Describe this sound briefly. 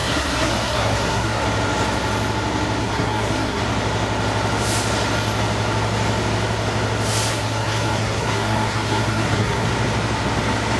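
Class 67 diesel locomotive's two-stroke V12 engine working under power as the train pulls away from a station and gathers speed, with wheel and rail noise. A deep steady drone eases after about half way, while a higher whine rises slowly as the speed builds.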